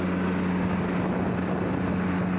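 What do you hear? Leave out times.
Riding lawn mower's engine running steadily while cutting grass, a constant even drone.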